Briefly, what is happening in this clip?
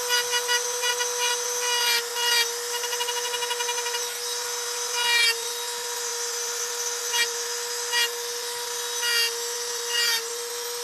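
Small hand-held rotary tool running at a steady high whine as its bit engraves lines into a stone slab, broken again and again by short bursts of fast rattling ticks as the bit works into the stone.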